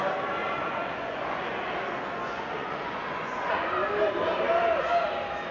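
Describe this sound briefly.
Many voices chattering at once, echoing in a large indoor track hall, with no single speaker standing out.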